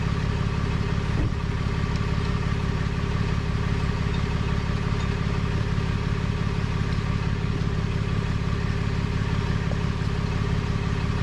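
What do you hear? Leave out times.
Truck engine running steadily at idle.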